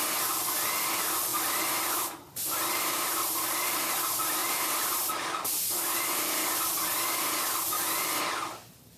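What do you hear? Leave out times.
Paint spray gun spraying the final coat.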